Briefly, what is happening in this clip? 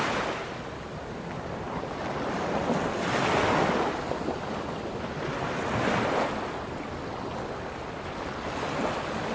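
Ocean waves washing in.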